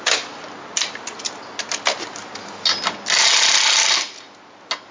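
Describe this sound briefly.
Cordless impact wrench running on a truck wheel's lug nuts.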